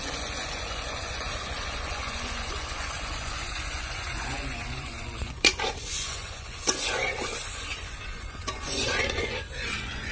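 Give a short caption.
Mustard and ginger spice paste with turmeric sizzling and bubbling in an aluminium kadhai over a fire.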